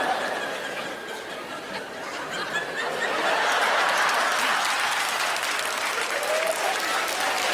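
Theatre audience laughing, then breaking into loud, sustained applause about three seconds in.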